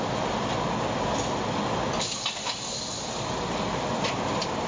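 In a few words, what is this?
industrial machine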